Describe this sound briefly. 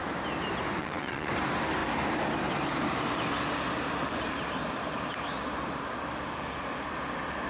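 Street traffic running steadily.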